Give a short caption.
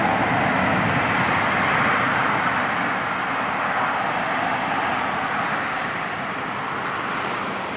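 Boeing 767 freighter's jet engines on the landing rollout.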